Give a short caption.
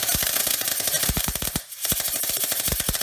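MIG welder arc crackling as a bead is run along the inside seam of a steel diff pan, with the voltage and wire speed turned up. The arc runs in several stretches with short breaks.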